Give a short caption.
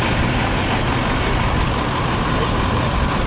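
Street traffic noise with a steady low engine hum from idling vehicles.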